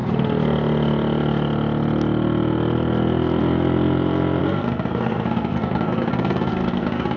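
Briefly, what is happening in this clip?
Vespa PTS scooter's small two-stroke single-cylinder engine running under way as it is ridden.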